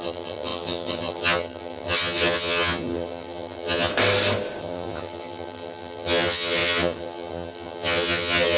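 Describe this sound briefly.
Electric arc welder tack-welding steel grate bars.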